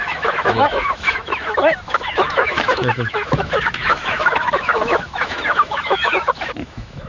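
A flock of meat chickens clucking densely all at once as they crowd around a feeder at feeding time, with a single sharp knock about three seconds in. The clucking thins out near the end.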